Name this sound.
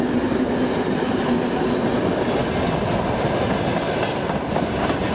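freight train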